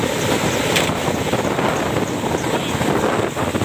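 Strong wind blowing across the microphone: a loud, steady rush with heavy low buffeting.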